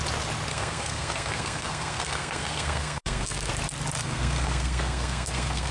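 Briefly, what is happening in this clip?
Light rain pattering steadily, a dense run of small drops and ticks.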